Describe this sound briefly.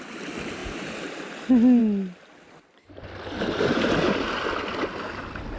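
Small sea waves washing over a pebble shoreline.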